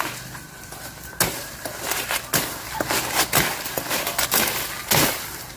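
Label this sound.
machete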